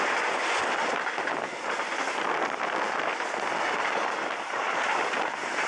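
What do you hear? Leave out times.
Freight train of container and tank-container wagons passing at speed close by: a steady noise of wheels running on the rails, thick with sharp clicks and clanks.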